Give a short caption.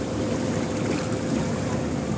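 Swollen river in flood, fast brown water rushing in a steady wash of noise.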